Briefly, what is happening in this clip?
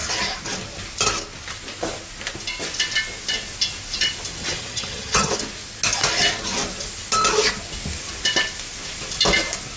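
Peanuts frying in oil in a wok over low heat, with a faint steady sizzle, while a metal spatula stirs them, scraping and clicking against the wok over and over.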